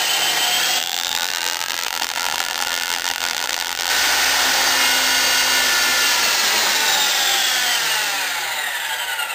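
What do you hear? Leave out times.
Electric RC model helicopter's motor and rotor running on the ground.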